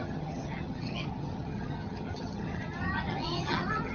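Steady running rumble of a driverless metro train heard inside the front car, with a brief tone dipping in pitch at the start. A child's voice comes in near the end.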